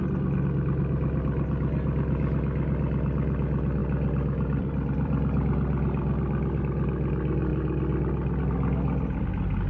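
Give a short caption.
Car engine idling steadily.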